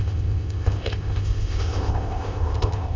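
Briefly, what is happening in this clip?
A taped cardboard box being opened.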